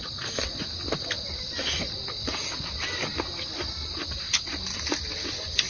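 A steady, high insect chorus, cricket-like, with scattered short clicks and smacks of chewing and eating roast chicken by hand.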